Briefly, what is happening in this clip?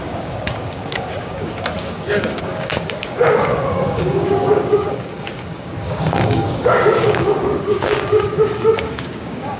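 Indistinct voices talking off and on, with scattered sharp clicks and knocks from a handheld phone being carried along a path.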